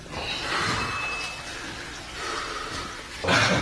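A man breathing hard in soft, noisy breaths, winded from dance practice, then a short loud burst of voice near the end.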